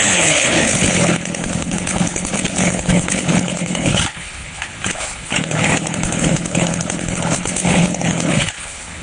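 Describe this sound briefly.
Small two-stroke engine of a used Mitsubishi 26 cc brush cutter revved up and held at high speed.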